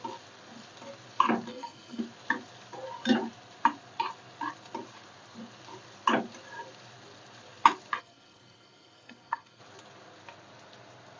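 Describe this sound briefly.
Thickly chopped onions being stirred in hot oil in a kadhai.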